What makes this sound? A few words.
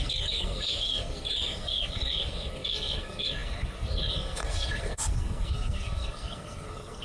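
birds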